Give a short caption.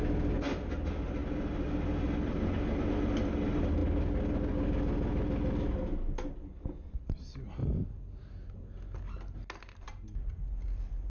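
An enclosed lifeboat's diesel engine running steadily, given a short run without warming up.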